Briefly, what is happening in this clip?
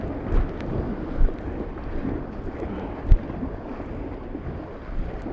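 White-water river rapids rushing and splashing around a kayak, with wind buffeting the microphone. Sharp knocks and splashes stand out now and then.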